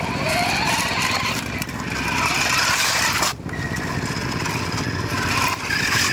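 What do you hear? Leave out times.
Small electric motors and gearboxes of two toy RC cars whining under load as they pull against each other on a tow chain, with tyres scrubbing on concrete.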